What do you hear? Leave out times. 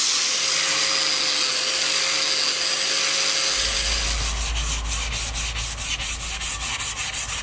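Steady scraping of a hand tool abrading a rosewood axe handle.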